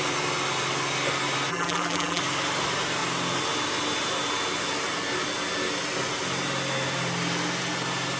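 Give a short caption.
iRobot Roomba s9+ robot vacuum running.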